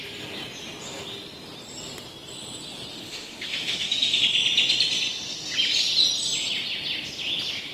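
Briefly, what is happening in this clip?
Birds chirping and calling in repeated bouts of high chirps.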